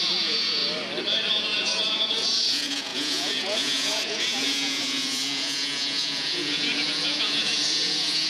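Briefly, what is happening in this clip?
Racing mopeds' small two-stroke engines running hard as they lap the grass track, their pitch rising and falling as riders accelerate and ease off.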